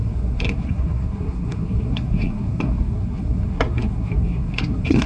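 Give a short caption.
Cordless drill running in two short bursts, drilling out holes in a steel ATV wheel rim.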